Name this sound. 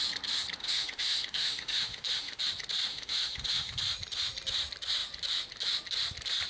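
spray bottle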